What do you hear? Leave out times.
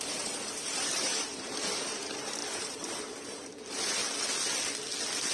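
Clear plastic wrap crinkling and rustling irregularly as it is handled around a rolled fabric package.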